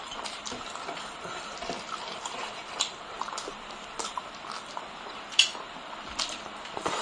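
Close-miked eating sounds: wet chewing and lip smacks with fingers squishing through rice and curry gravy, broken by scattered sharp clicks, the loudest a little before five and a half seconds in.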